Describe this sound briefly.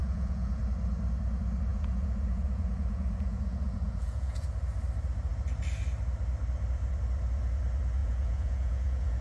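ATV (quad) engine running steadily, with a few short sharp clicks over it.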